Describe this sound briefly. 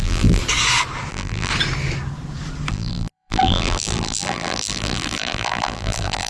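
Clunks, knocks and clicks of hands and tools working on a car's engine, in short clips joined by sudden cuts, ending in a quick run of small clicks.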